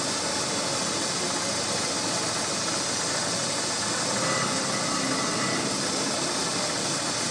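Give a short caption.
Milling head of a TOS FUT machining centre cutting a steel Francis turbine runner blade.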